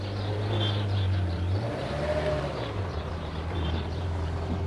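Ferrari Mondial T Cabriolet's V8 engine running as the car pulls away at low speed. The engine pitch rises and falls briefly about one and a half to two and a half seconds in, then runs lower.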